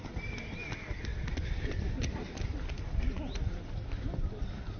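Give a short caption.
Runners' footfalls on grass.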